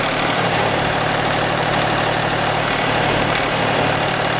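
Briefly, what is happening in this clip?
Engine of a Wood-Mizer portable band sawmill running steadily.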